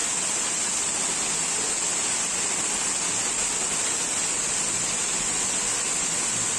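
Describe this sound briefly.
Heavy rain pouring down in a steady, even hiss.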